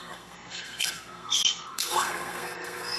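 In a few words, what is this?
pressure washer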